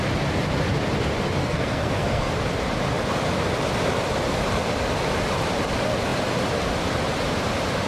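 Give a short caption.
Distant jet roar of a six-ship formation of F-16 fighters, heard as a steady, even rushing noise.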